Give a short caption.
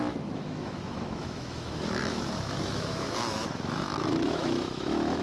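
Motocross bike engine heard from a camera mounted on the bike, revving hard and dropping back again and again as the rider accelerates, shifts and backs off around the dirt track.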